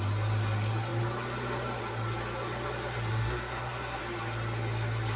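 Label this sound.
backhoe loader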